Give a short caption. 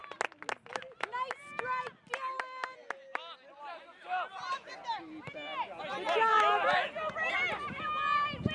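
Spectators' voices at the soccer field: overlapping talk and calls.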